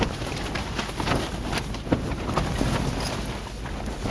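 Strong wind gusting against a tent, heard from inside, with the tent fabric flapping and snapping in quick irregular cracks over a steady rush.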